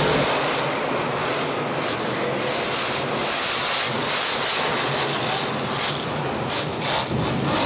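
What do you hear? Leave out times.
Monster truck engines, the supercharged V8s of the Gas Monkey Garage and Lucas Oil Crusader trucks, running and revving hard as they race. It is a loud, continuous din whose engine pitch rises and falls.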